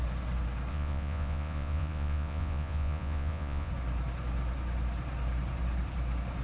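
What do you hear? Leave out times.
Steady low rumble of a vehicle's running engine heard from inside the cab.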